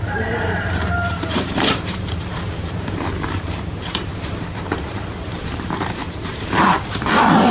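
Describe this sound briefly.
Hands handling textile motorcycle pants at the ankle cuff and strap.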